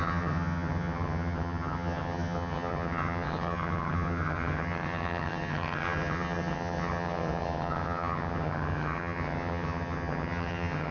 Canada Nova de St.ª Luzia, Angra do Heroísmo, Portugal - Escola Alto das Covas
These recordings are part of the Linschoten Workshop, a work done with the students of the Francisco Drummond school of eighth year.
A sound landscape workshop with which a mapping has been made walking the city of Angra do Heroísmo, a world heritage site, through the Linschoten map, a map of the XVi century, which draws the Renaissance city. With the field recordings an experimental concert of sound landscapes was held for the commemorations of UNESCO. 2019. The tour visits the city center of Angra. Jardim Duque da Terceira, Praça Velha, Rua Direita, Rua São João, Alfandega, Prainha, Clube Náutico, Igreja da Sé, Igreja dos Sinos, Praça Alto das Covas, Mercado do Duque de Bragança-Peixeria.
Recorded with Zoom Hn4pro.
*This is the sound of kids playing arround at school.
8 November 2019, 09:30